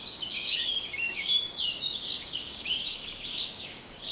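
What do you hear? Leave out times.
A dense chorus of many birds chirping and twittering, a near-continuous run of short high notes, with now and then a thin, high, falling whistle above them.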